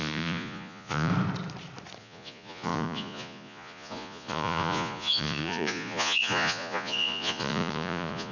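A volleyball being struck repeatedly in serves and passes, about seven sharp hits a second or two apart. Each hit echoes and dies away in a large sports hall. Players' voices and brief high squeaks come between the hits.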